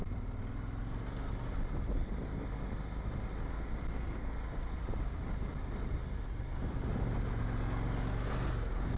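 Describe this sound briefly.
Motorcycle engine running as the bike is ridden over a rough dirt and sand track, its note rising and falling with the throttle, with many short knocks from the bumpy ground.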